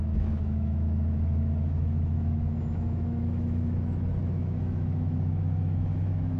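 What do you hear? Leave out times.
Diesel engine of a VDL SB200 Pulsar single-deck bus heard from inside the saloon, working hard under acceleration.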